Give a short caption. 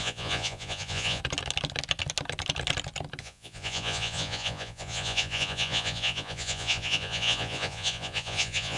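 Fast touch-typing on a Happy Hacking Keyboard Professional 2 with 45 g Topre rubber-dome switches, stock plastic case and keycaps, the keyboard set on a towel: a dense, even stream of key presses.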